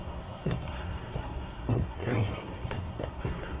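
Hands pressing and patting loose flake soil (fermented beech sawdust with rotten leaves) down into a plastic rearing box: a few short, scattered soft thuds and rustles.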